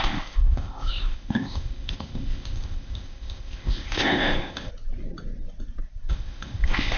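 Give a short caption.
Stylus tip tapping and scratching on a tablet screen while handwriting numbers: a run of light, irregular clicks.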